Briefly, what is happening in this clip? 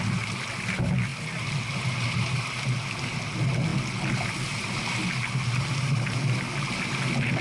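Water rushing and splashing along the hull of a J/24 sailboat running downwind at about 7 knots, with frequent irregular low thuds.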